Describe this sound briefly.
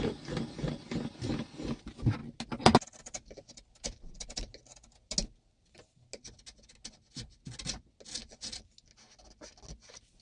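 A steel chisel paring and scraping beech wood in bursts of short strokes, with scattered clicks and taps of tools on the workpiece and bench.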